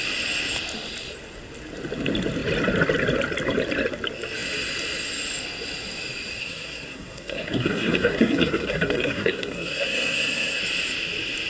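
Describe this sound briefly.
A scuba diver breathing through a regulator underwater. Each inhale gives a high hiss from the regulator and each exhale a low, bubbling rumble of exhaust bubbles.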